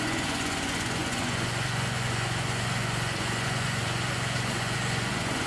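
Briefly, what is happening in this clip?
Small engine of a homemade tractor running steadily under load as the machine drives, its pitch wavering up and down a little.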